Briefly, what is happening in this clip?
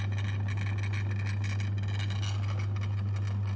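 Electric meat grinder running under load as it grinds frozen ice cream, a loud steady motor hum.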